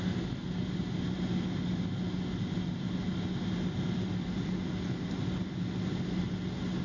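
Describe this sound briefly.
Steady cabin noise of a Boeing 737-700 on approach: the CFM56-7B turbofans' drone and air rushing past the fuselage, heard inside the cabin by the wing, with a constant low hum.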